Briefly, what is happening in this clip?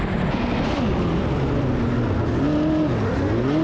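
Midget race car engine heard from the onboard camera at race pace, loud and continuous. Its pitch climbs hard on the throttle and drops each time the driver lifts.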